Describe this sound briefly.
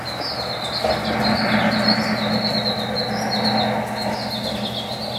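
Small birds chirping and twittering steadily.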